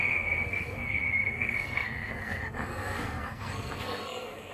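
A person mouthing a jet airliner's engine: a breathy whoosh with a high whine that slowly falls in pitch, fading out near the end.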